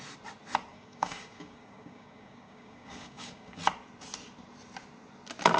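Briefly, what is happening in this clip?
Kitchen knife slicing a cucumber into rounds on a wooden cutting board: sharp knocks as the blade cuts through and strikes the board.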